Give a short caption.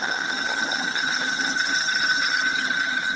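Homemade metal lathe running steadily under its salvaged electric lawnmower motor and VFD controller, with a steady high whine over the machine noise.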